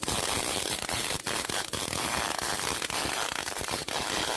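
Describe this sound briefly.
MIG (wire-feed) welder arc crackling as a nut is welded onto a broken stud bolt in an engine block to fuse them together.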